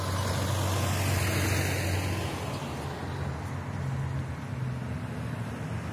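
A box truck drives past close by, its diesel engine and tyres loudest about a second in. After that comes steadier traffic noise as a car towing a caravan approaches.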